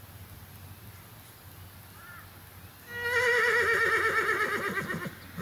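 A horse whinnying: one long, quavering call that falls in pitch over about two seconds, starting about a third of the way in, then a shorter, lower, pulsing part near the end.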